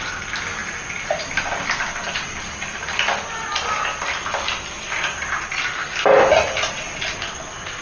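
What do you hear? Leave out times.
Thin chocolate pudding batter trickling and splashing faintly through a steel mesh strainer into a pan.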